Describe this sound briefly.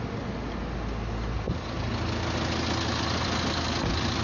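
Mitsubishi Canter truck's engine idling steadily.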